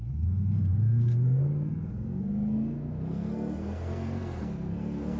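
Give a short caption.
Straight-piped 2021 Dodge Durango R/T's 5.7-litre Hemi V8, heard from inside the cabin. It idles.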